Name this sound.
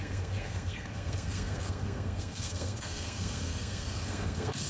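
tyre air leak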